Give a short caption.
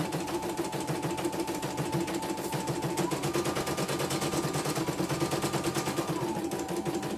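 Computerized embroidery machine stitching a design.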